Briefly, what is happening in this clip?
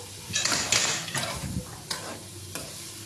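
Diced potatoes and capsicum frying in a metal pan with a steady sizzle, as a metal spoon stirs them and scrapes and clinks against the pan.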